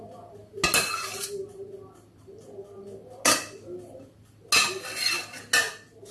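Metal spoon clinking and scraping against a stainless steel pot while the last of a béchamel sauce is scraped out: four sharp clinks, with scraping after the first and the third.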